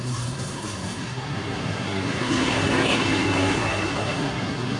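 A motor vehicle engine runs steadily, growing louder to a peak about three seconds in and then easing off, like a vehicle passing by.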